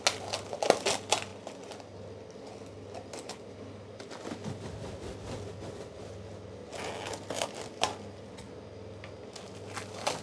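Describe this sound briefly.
Plastic cling film crinkling and rustling in irregular bursts as it is pulled off the roll, torn and smoothed over a stainless steel mixing bowl, with a few sharper crackles and light knocks against the bowl.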